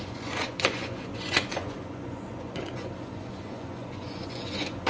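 Scissors snipping through sublimation transfer paper: a few faint, separate cuts spread over several seconds, with light paper handling.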